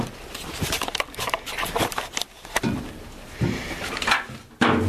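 Scattered clicks, knocks and rustles as someone climbs onto a compact tractor and handles its seat and controls. A louder, lower sound starts just before the end.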